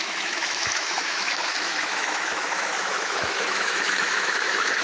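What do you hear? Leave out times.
A small creek running over rocks in a shallow cascade: a steady rushing trickle.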